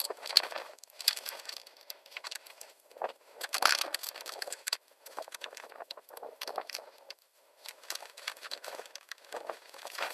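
Irregular clicks, light clinks and rustling from hands handling hoses and metal fittings during engine work, with a short squeak right at the start.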